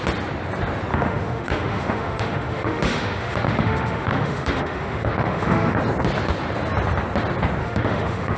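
Aerial firework shells bursting in a rapid, irregular series of sharp bangs, about two a second, over a continuous low rumble from the barrage.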